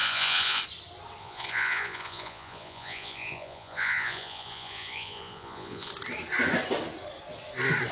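Ratchet of a large brass fishing reel clicking rapidly for about a second and a half, then two shorter bursts of reel clicks, with birds calling in between.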